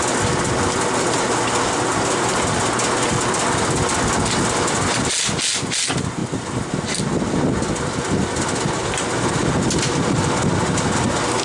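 Large drum fan running with a steady rushing noise, with a few light clicks and knocks.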